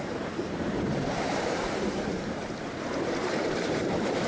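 Sea water washing against a small boat's hull, with wind on the microphone and a short knock about three and a half seconds in.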